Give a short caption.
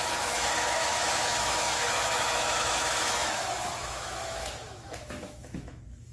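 Handheld hair dryer running steadily with a faint whine in its rush of air, blowing wet acrylic paint outward across a canvas.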